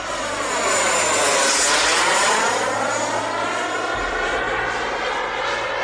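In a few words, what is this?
model jet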